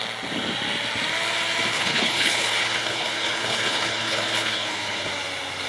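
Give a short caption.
A vehicle engine running steadily under load, its pitch drifting slightly up and back down, over a steady rushing noise.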